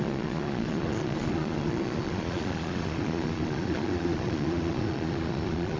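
Steady cabin noise inside an Airbus A380 economy cabin, with a steady hum that stops about two seconds in.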